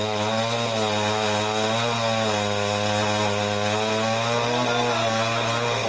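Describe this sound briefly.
Two-stroke chainsaw cutting through a tree trunk, the engine revving and labouring under load with a wavering pitch.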